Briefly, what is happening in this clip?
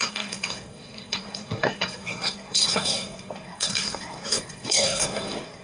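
Metal fork clinking and scraping against a ceramic plate while the last of a plate of pasta is scooped up.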